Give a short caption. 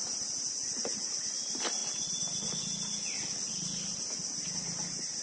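Steady, high-pitched insect chorus in mangrove forest, with scattered light clicks or knocks.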